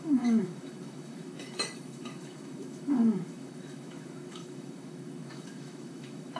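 Two short hummed 'mm' sounds from people tasting food, each falling in pitch, about three seconds apart. A single clink of a fork on a plate comes about two seconds in.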